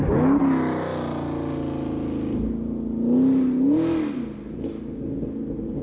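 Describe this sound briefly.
Camaro SS's 6.2-litre V8, breathing through Kooks headers and a Borla ATAK exhaust, making hard runs.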